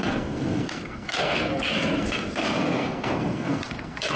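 Skateboard wheels rolling on a concrete skatepark surface, with several sharp thuds and knocks from the board. Near the end the board's tail is popped for a kickflip.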